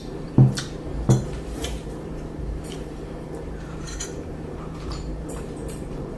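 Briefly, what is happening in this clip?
A metal spoon clinking against a ceramic tea mug: a dozen or so separate sharp clinks at uneven intervals, over a faint steady hum.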